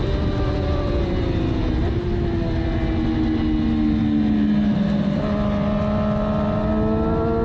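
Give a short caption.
Triumph Daytona 675R's three-cylinder engine running hard on track, with heavy wind rush. Its pitch falls and rises several times as the rider works through the gears.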